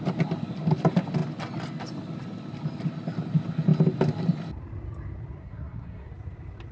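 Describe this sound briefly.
Sound-deadening pads being handled and pressed by hand onto the sheet-metal trunk floor.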